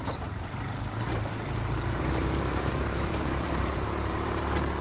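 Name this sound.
ATV engine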